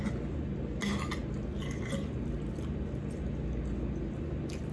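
Metal fork and spoon clinking against a pan while eating: two light clinks about a second apart, then a few faint taps, with quiet chewing over a low steady hum.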